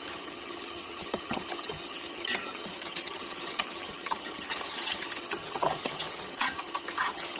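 Scattered light clicks and knocks from gear being handled in a small aluminium boat, the sharpest about six and a half seconds in, over a steady high-pitched insect drone.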